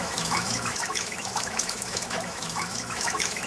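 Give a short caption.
Water running and dripping, with a dense patter of small drops throughout and a faint low hum underneath.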